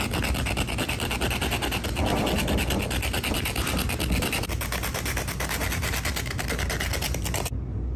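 A Milk-Bone dog biscuit is grated on a flat metal hand grater, scraped in quick, even strokes that stop shortly before the end.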